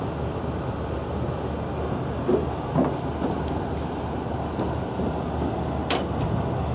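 Steady low drone of a paddle-wheel cruise boat under way, mixed with wind noise on the microphone. A couple of soft thumps come around two and a half to three seconds in, and a sharp click about six seconds in.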